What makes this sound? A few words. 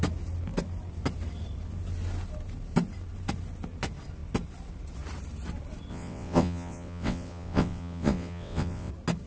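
dirt crushing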